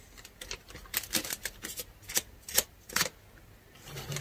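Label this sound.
plastic bag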